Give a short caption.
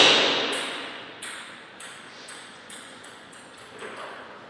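Table tennis ball struck by paddles and bouncing on the table.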